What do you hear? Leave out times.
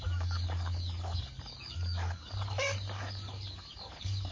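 A flock of chickens feeding, hens clucking and chicks peeping with high, falling calls repeated over and over. A low rumbling comes and goes over them and is the loudest sound.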